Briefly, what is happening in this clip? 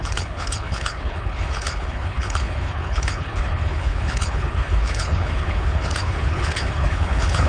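An approaching train hauled by an MLW M420 and an Alco C420 diesel locomotive: a low engine rumble that grows steadily louder.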